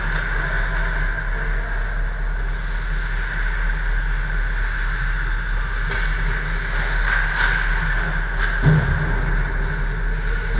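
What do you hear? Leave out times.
Steady hum of an indoor ice arena.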